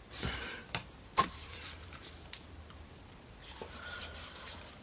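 Close handling noises of a drink container with one sharp click, then sipping and swallowing from the cup held to the mouth.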